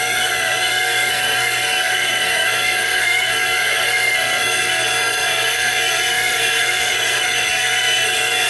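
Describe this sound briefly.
Die grinder on a welding robot's grinding arm spinning free, a steady high-pitched whine.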